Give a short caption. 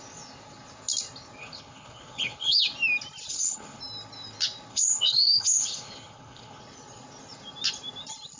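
Caged tledekan gunung (blue flycatcher) singing: bursts of quick, high whistled and chirping notes that slide up and down, with short pauses between phrases.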